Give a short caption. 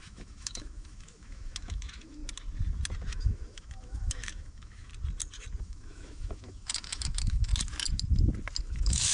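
Via ferrata lanyard carabiners clicking and clinking against the steel cable and each other, over scuffs and knocks of the climber against the rock.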